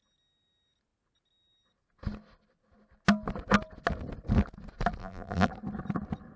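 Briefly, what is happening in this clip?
Close handling noise of a digging tool and metal detector in grass.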